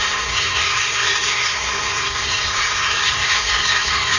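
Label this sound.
rotary tool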